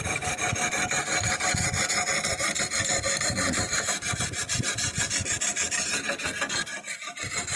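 Hand-held whetstone rubbed back and forth along the wet steel blade of a dodos (oil-palm harvesting chisel), honing its edge in rapid repeated gritty strokes. The strokes fade out about six and a half seconds in.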